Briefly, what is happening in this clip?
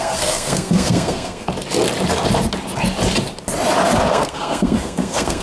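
Cardboard box and plastic packaging being handled while a toaster oven is unpacked: irregular rustling and scraping with scattered knocks.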